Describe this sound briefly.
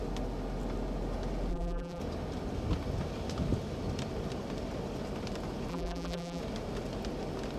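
Scattered raindrops ticking against a vehicle's windshield, heard from inside the vehicle over a steady low rumble.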